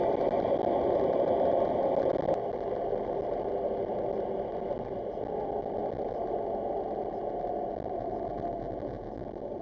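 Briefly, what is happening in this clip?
Car driving, heard from inside the cabin: a steady mix of engine and tyre-on-road noise.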